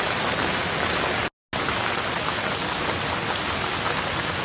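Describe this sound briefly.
Heavy rain falling steadily, a dense, even hiss that does not let up.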